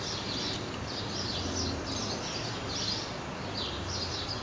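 Birds chirping in a run of short high calls, about two to three a second, over a low steady hum.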